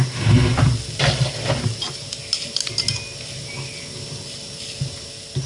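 Metal binder clips being fitted onto the edges of a paper pad: a few dull knocks of handling against the table early on, then scattered light clicks.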